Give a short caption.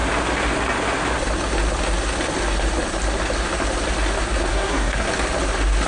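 Aluminium mess tins cooking over burning solid-fuel tablets: a steady boiling and simmering noise with a deep rumble.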